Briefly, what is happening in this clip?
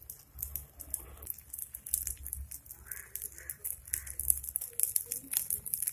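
Egg paniyaram batter frying in hot oil in a cast-iron paniyaram pan, crackling and popping.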